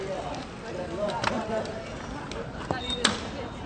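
Indistinct chatter of people's voices in the background, with a few sharp clicks about one and a half seconds in and again near the end, and a brief high tone around the three-second mark.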